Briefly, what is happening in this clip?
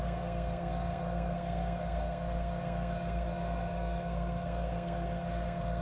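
An engine running steadily with an even low throb, its pitch unchanging throughout.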